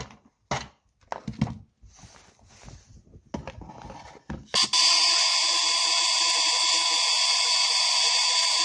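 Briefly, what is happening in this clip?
Ford Model T trembler coil buzzing in a coil tester.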